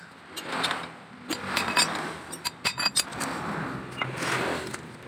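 Metal clinks and knocks, some ringing briefly, as a wrench and scooter CVT parts are picked up and set down, with a low steady hum underneath.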